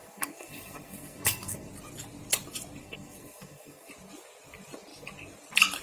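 Someone chewing a cireng, a chewy fried tapioca snack: scattered soft mouth clicks and smacks, with a few sharper clicks and a louder cluster near the end, over a faint low hum.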